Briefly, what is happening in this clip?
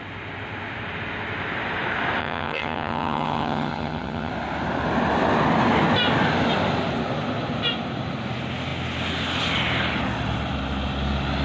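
Road vehicles passing close by one after another.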